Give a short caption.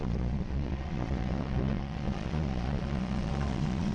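Heavy wind buffeting the microphone on a speeding open skiff.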